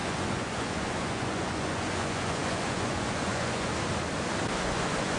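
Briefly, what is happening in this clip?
Flash-flood runoff, thick with mud, rushing and churning through a desert wash: a loud, steady, unbroken rush of water.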